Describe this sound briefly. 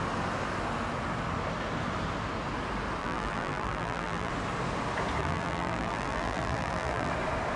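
A low-floor electric tram approaching along the track and braking into the stop over steady road-traffic noise.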